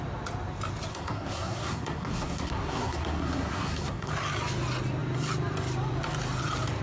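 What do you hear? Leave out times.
Metal spatula scraping and chopping frozen ice-cream mixture on the steel cold plate of a Thai rolled ice cream stall.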